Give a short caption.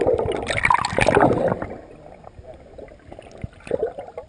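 Water sloshing and gurgling in irregular surges, heard through a camera held just under the surface beside a boat.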